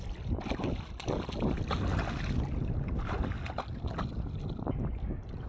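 Hooked jack thrashing and splashing at the surface right beside the boat in a run of irregular sharp splashes, with wind buffeting the microphone.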